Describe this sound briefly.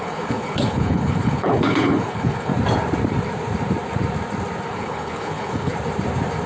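A few short knocks and a brief clatter of a metal telescopic drawer channel being handled against a wooden drawer side.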